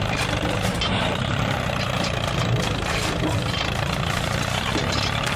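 A DIY mini tractor's small engine running steadily.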